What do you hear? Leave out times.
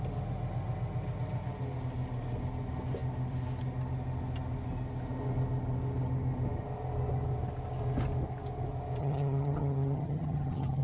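Fishing boat's engine running with a steady low hum, its pitch shifting slightly a few times, with short knocks and clicks from work on deck.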